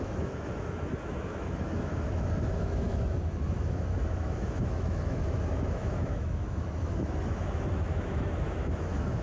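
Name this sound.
construction machinery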